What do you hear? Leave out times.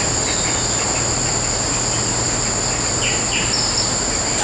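Steady, high-pitched drone of insects in chorus, holding several even pitches without a break, with a few faint clicks over it.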